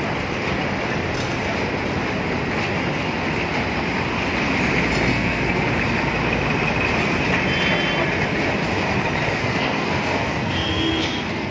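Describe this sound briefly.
Road traffic running steadily, with several short vehicle horn toots from passing traffic.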